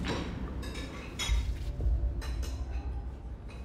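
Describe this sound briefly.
Canteen sounds of cups and cutlery clinking and tapping on tables: a scattered series of light knocks over a low, steady room rumble.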